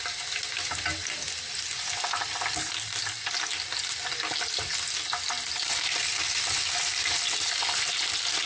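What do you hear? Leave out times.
Long red peppers frying in hot oil in a pan.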